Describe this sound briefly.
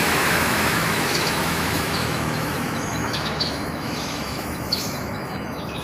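Outdoor background: a steady hiss that slowly fades, with a few short, high bird chirps scattered through it.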